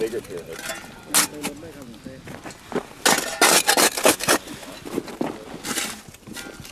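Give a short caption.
Irregular knocks and clunks of unexploded ordnance being handled and set down in a dirt pit, with scraping of soil.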